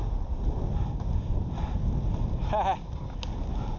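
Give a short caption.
Inline skate wheels rolling on asphalt under steady rumbling wind buffeting on the microphone, from a strong headwind.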